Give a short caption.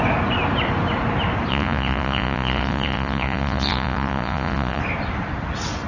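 Outdoor traffic noise with a large vehicle passing.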